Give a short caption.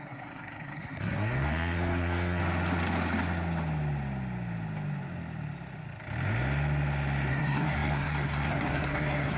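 Yanmar compact tractor's diesel engine running steadily while it pulls a rotary tiller through a flooded rice paddy. Its speed sags and picks back up several times.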